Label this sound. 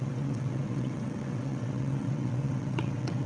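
bearing seal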